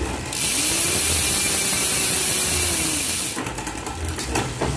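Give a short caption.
Bicycle drivetrain running with the rear wheel spun on the stand: the chain whirs and hisses over a 9-speed 11-46t cassette through a Shimano Sora rear derailleur, with ratchet-like ticking.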